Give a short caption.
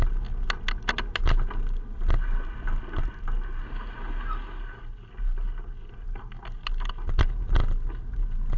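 Muffled rumble and wind buffeting picked up inside an action camera's waterproof case mounted on a moving bicycle, with frequent knocks and rattles as the mount jolts over bumps.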